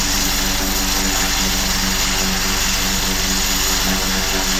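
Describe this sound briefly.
Leonardo AW189 twin-turboshaft helicopter climbing away after takeoff.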